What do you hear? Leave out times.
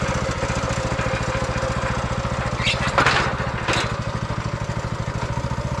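Small engine of a Yardmax tracked power wheelbarrow running steadily.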